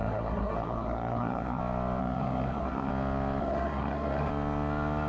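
A Yamaha YZF-R125's 125 cc single-cylinder four-stroke engine pulling hard in one gear as the motorcycle accelerates, its pitch climbing slowly and steadily.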